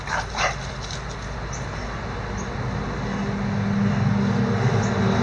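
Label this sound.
dog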